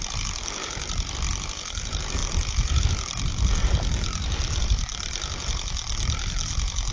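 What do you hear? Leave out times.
Spinning reel being cranked to wind in a ledger line.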